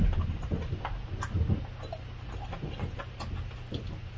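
Close-miked chewing and mouth sounds while eating, with small scraping ticks and a couple of sharp clicks of a spoon and fork against a plastic food tray, about one and a half seconds in and again near the end.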